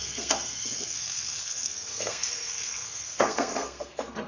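Pumpkin pieces sizzling steadily in hot mustard oil in a frying pan, with several clanks of metal against the pan, the loudest a cluster about three and a half seconds in.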